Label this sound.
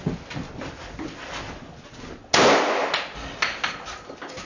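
gunshot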